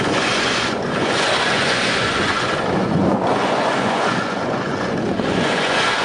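Wind rushing and buffeting over the microphone of a camera moving fast down a ski slope behind a carving snowboarder.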